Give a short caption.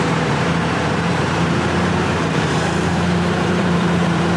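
Diesel engine of a Caterpillar motor grader running as it works past close by, over the sound of other heavy earthmoving machines.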